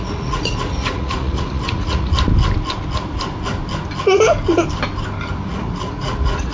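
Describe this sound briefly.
Close-up eating sounds.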